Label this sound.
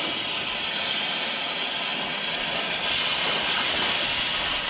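cutting torch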